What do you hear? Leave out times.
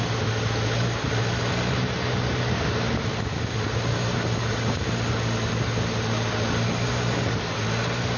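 A motorboat's engine running steadily at constant speed, a low, even hum with no change in pitch.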